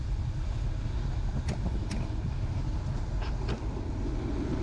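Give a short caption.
Steady low rumble of road traffic mixed with wind buffeting the microphone, with a few sharp ticks.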